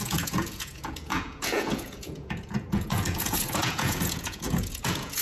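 Irregular sharp clicks and knocks of keys and hand handling at a Notifier manual pull station, with a key being worked at its reset lock.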